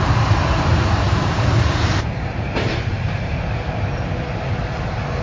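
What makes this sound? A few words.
jet engine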